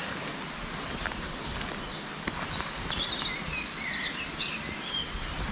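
Small songbirds singing short, high, repeated chirps and trills over a steady low rush of background noise, with a few footsteps on an earth path.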